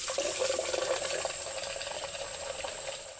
Sound effects > Objects / House appliances
It is a running water faucet.
running, water, faucet